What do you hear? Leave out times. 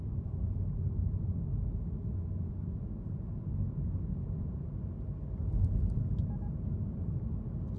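Car cabin noise while driving.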